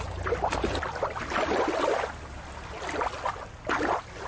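Water lapping and sloshing, then after about a second water splashing in a large pool as an orca leaps, with a loud splash near the end.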